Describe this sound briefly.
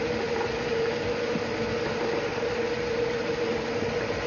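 Nissan Frontier pickup engine idling steadily with a constant hum. The rattle from a loose 12 mm bolt is gone now that the bolt has been tightened.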